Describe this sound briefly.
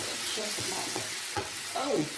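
Food sizzling in hot oil while a wooden spoon stirs, scraping and knocking against the cookware: chopped kale turned in an enamel pot, and sliced mushrooms frying in a pan.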